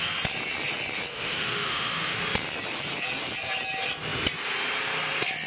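Angle grinder with an abrasive disc grinding down a weld seam on a steel motorcycle fuel tank: a steady, loud rasping grind with a faint whine from the motor and a few brief sharp ticks.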